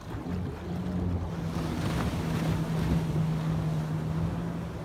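A boat engine running at speed as a steady drone, with rushing water and wind buffeting the microphone. The rush of water and wind grows louder about two seconds in.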